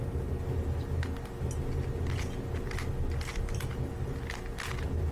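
Plastic 3x3 speed cube turned by hand, its layers clicking and clacking at an uneven pace, about a dozen clicks, over a steady low hum.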